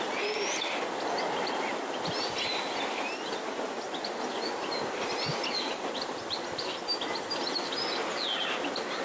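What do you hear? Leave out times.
Birds calling, faint: small songbirds chirping and trilling.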